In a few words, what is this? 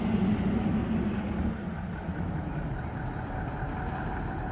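truck engine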